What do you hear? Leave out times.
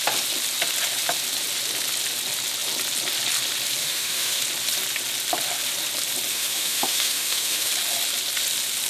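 Rice and diced char siu sizzling steadily in a hot pan as a wooden spatula stirs and turns them, with scattered scrapes and knocks of the spatula against the pan.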